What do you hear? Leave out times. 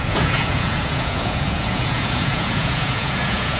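Steady low rumble of a train standing in the station.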